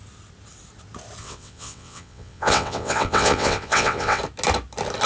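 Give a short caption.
Small plastic toy kitchen pieces (toy plates, a cup, utensils) handled at a plastic toy sink, clattering and rubbing in scattered bursts.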